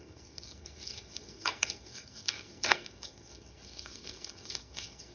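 Gloved hands kneading soft biscuit dough in a floured glass bowl: a few faint, short rubs and pats of dough against glove and bowl.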